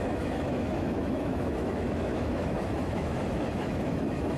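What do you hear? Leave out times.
Union Pacific manifest freight train's cars rolling past close by: a loud, steady, unbroken rumble of steel wheels on the rails.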